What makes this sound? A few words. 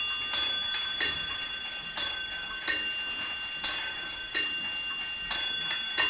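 mantel clock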